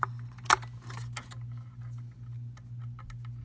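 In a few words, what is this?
handling noise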